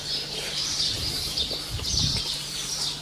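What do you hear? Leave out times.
Small birds chirping, a quick string of short, high chirps, over a faint steady low hum.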